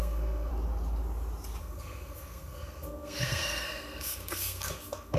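A paper towel rustling and brushing over pothos leaves as they are wiped clean, over a low rumble at first. A short breath comes about halfway through, and a single sharp thump near the end.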